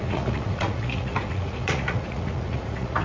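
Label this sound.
kitchenware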